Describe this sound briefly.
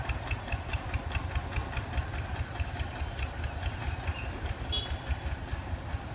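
Kubota ZT120 two-wheel tractor's single-cylinder diesel engine chugging steadily as it pulls a trailer loaded with rice sacks, with a regular light clatter over the fast low beat.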